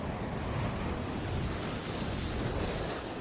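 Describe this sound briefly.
Sea surf washing in along the shore, swelling and easing, with wind buffeting the microphone as a low rumble.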